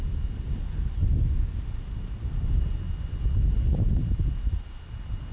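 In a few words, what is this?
horse hooves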